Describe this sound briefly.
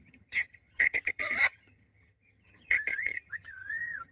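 Indian ringneck parakeet whistling and chattering.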